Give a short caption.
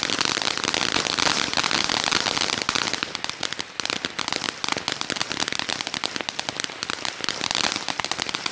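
Cutting Edge Fireworks' Armadillo Fountain, a consumer ground fountain, spraying sparks with dense, rapid crackling over a steady hiss.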